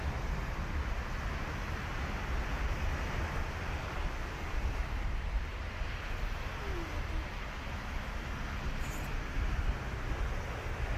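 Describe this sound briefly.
Airbus A320-232's twin IAE V2500 turbofan engines as the jet climbs away after takeoff.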